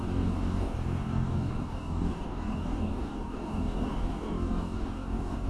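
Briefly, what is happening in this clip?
Single-cylinder Jawa 42 motorcycle engine running steadily while riding, with a low rumble beneath it.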